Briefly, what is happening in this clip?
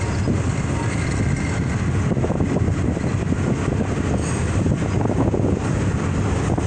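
Freight train of boxcars rolling past, a steady rumble of steel wheels on the rails.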